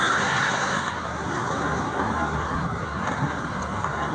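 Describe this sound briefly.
Road noise from a car being flat-towed on a tow bar behind a pickup truck: tyre and wind rush over the low running of the pickup's four-cylinder engine.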